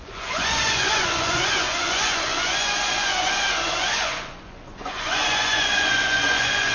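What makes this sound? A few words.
chainsaw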